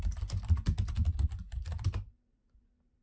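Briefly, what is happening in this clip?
Fast typing on a computer keyboard.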